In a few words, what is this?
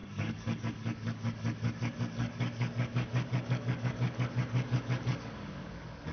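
tractor engine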